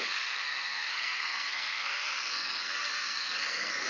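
Zipline trolley's pulleys running fast along the steel cable: a steady high whirring hiss that rises slightly in pitch near the end.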